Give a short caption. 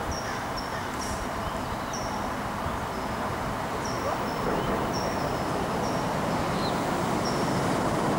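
Steady distant traffic noise with small birds chirping.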